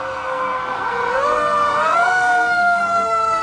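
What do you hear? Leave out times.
Several sirens sounding at once: long wails slowly falling in pitch overlap with a rapid yelping siren. A few short, sharp blasts cut in.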